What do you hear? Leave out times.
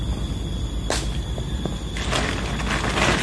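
A tarp sheet rustling as it is lifted and folded by hand.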